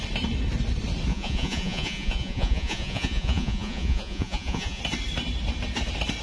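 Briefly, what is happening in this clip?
Passenger express train coaches rolling past on the adjacent track, with a steady wheel-on-rail rumble and rattle.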